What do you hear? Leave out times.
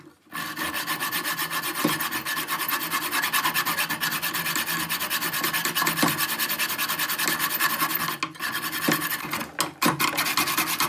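Hacksaw cutting a stainless steel nut clamped in a vise.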